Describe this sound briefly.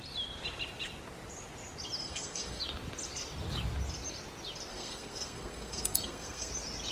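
Small birds chirping on and off.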